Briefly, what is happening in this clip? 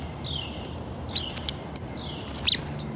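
Small songbirds calling.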